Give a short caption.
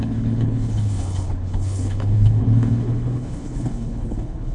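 The 3.0 L Duramax inline-six turbo diesel of a 2021 Chevrolet Silverado 1500, heard from inside the cab, pulling hard under acceleration, its pitch climbing and dropping back in steps as the automatic shifts up.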